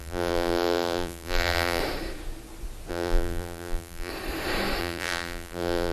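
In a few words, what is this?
breathing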